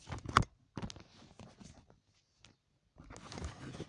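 A sheet of paper being handled, rustling and crackling, with a sharp crackle about half a second in and a longer rustle near the end.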